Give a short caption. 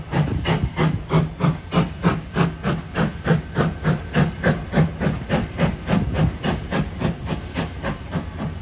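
Ex-Queensland Railways AC16-class steam locomotive pulling away with its train: sharp exhaust chuffs that quicken steadily as it gets the train moving, with steam hissing around the cylinders.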